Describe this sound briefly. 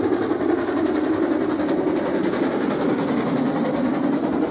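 Steam-hauled passenger train rolling past close by: a steady noise of the locomotive and carriage wheels running on the rails.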